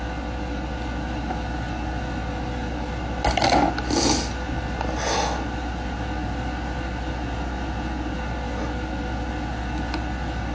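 A woman crying into her hands: a sharp click about three and a half seconds in, then a few short breathy sobs over a steady room hum.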